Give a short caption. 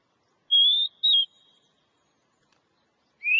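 Oriental magpie-robin (kacer) singing.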